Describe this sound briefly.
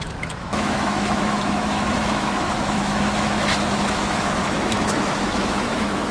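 Johnson V6 outboard motor running with a steady hum, with water rushing past the hull and wind on the microphone.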